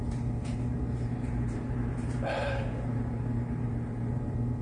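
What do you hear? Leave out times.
A man breathing out heavily from exertion as he comes up out of a deep squat. There are three breaths.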